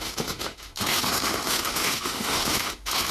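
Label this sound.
food wrapper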